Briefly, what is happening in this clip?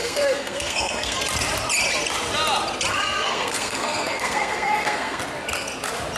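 Badminton doubles play in a large hall: repeated sharp racket hits on the shuttlecock and footwork on the court floor, mixed with the voices of players and people around the courts.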